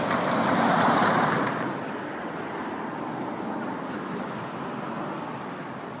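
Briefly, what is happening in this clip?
Road traffic on a city street: a steady rumble of passing vehicles.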